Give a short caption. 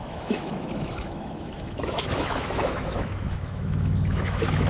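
Water lapping and sloshing against a kayak hull, with a few small knocks.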